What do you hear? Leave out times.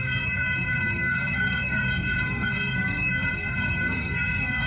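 Railroad grade-crossing warning bell ringing steadily and rapidly as the crossing signals activate.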